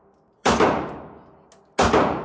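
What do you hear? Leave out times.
Semi-automatic pistol fired repeatedly in an indoor shooting range.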